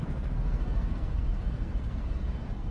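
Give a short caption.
Motorcycle engine idling with a steady low rumble.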